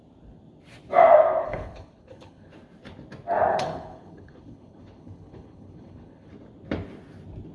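A dog barking twice, two loud short barks about two and a half seconds apart, then a sharp click near the end.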